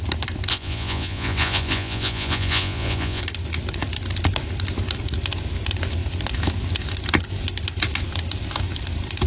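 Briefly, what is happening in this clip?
Dense, irregular rustling and crackling, like leaves, flower stems and wrapping being handled, over a steady low hum.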